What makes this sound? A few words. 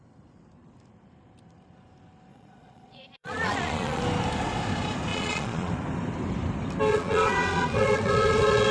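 vehicle horn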